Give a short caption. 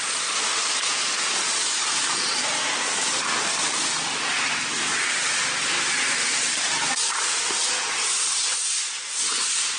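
Dry chopped plant litter rustling and crackling as it is handled and stuffed into woven sacks, and stiff brooms sweeping it across a concrete floor, in irregular scratchy strokes.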